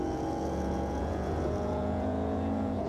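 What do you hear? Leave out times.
Rally car engine heard on board, pulling hard up through the gears on a gravel stage: the revs climb in long rising sweeps and drop at each gear change, over a steady rush of tyre and gravel noise.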